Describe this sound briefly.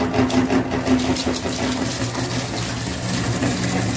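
A motor-driven meat grinder running steadily with a low hum, its auger crunching small hard coloured pieces into crumbs with a continuous dense crackle.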